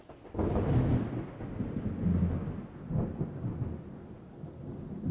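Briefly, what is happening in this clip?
Thunder.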